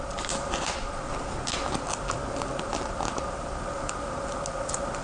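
Duct tape being wrapped and pressed around a pencil crayon by hand: scattered small crinkles and clicks, the sharpest about half a second and half a second in.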